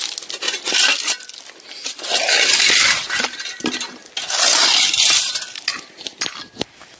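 Footsteps crunching over gravel and loose rocks, with stones clinking, in a few uneven swells and a couple of sharp clicks near the end.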